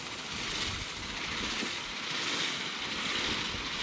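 Traditional Thai woven-bamboo rice-husking mill turned by its long wooden push arm. It makes a continuous grinding rasp as paddy is milled between the upper and lower millstones to strip the husks from the grain.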